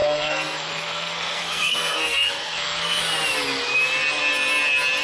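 Electric angle grinder running steadily while it grinds body filler and paint off a car's steel front guard. Its motor pitch sags slightly as it is pressed into the work, with a couple of brief louder scrapes about one and a half seconds in.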